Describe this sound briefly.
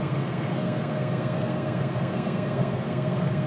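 Caterpillar 329 hydraulic excavator's diesel engine running at a steady, even pitch, heard from inside the cab as the machine travels on its tracks.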